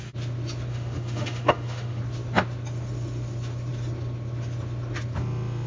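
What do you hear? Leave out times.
Scraping and rubbing of lemon and lime pieces being worked on a wooden cutting board.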